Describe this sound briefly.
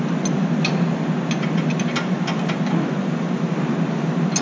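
Open-end wrench clicking against the clamping-pressure adjusting nuts of a box and pan (finger) sheet-metal brake as they are turned. Light, scattered metallic clicks.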